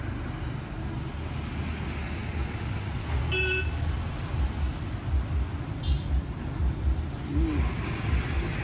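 Road traffic going past in a steady low rumble, with a short vehicle horn toot a little under three and a half seconds in.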